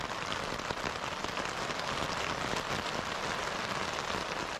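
Rain falling steadily on and around a bush survival shelter, a dense patter of many drops that stops suddenly near the end.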